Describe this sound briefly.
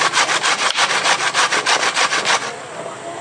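Carrot being grated on a hand-held metal grater: a fast run of rasping strokes, with a few brief pauses.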